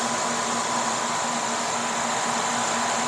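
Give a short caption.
Steady machinery and fan noise in an industrial equipment room, with a constant low electrical hum and a fainter steady whine above it.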